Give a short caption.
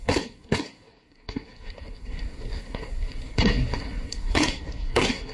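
Pistol shots fired outdoors at a competition stage.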